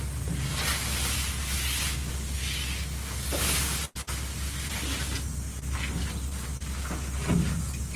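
Camouflage hammock fabric rustling and swishing as it is gathered up and packed away, with a low knock about seven and a half seconds in and a sharp click near the end.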